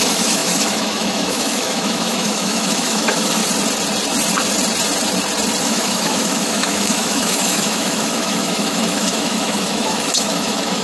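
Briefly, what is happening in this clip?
Chicken breasts sizzling in a ridged grill pan, a steady hiss broken by a few sharp clicks of tongs against the pan.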